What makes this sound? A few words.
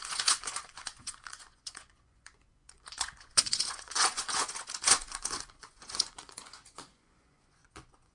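card pack wrapper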